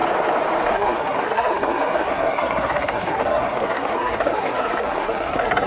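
A go-kart's small petrol engine running at speed, heard close up from the driver's seat. It gets louder about five and a half seconds in as the kart comes out of the bend.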